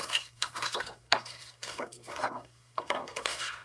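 A sheet of designer series paper being slid across the table and lifted, giving a series of papery rubs and rustles, with one light click about one and a half seconds in.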